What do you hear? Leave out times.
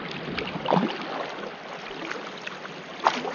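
River current rushing and lapping around a canoe hull above a set of rapids.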